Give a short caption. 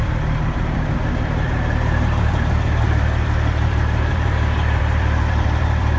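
Caterpillar diesel engine of a Ford LTL 9000 truck idling steadily through its twin vertical exhaust stacks.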